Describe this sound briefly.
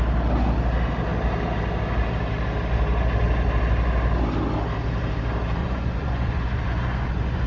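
Brazing torch burning steadily on copper refrigerant line joints.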